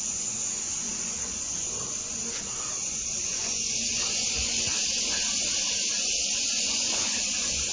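Steady high hiss of water refilling a high-level toilet cistern through its inlet valve.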